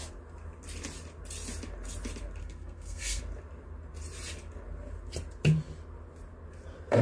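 A tortoise biting and chewing cucumber and greens, with soft crunching bites over a low steady hum. Two sharp knocks come near the end, the second one louder.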